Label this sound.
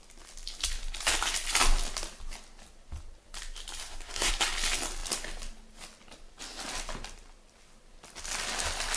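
card pack wrapper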